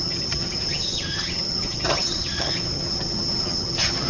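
Insects chirring in one steady high-pitched note, with a couple of short light clicks about two seconds in and again near the end.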